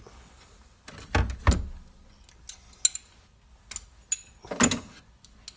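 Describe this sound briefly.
Hand tools on metal in a car's engine bay.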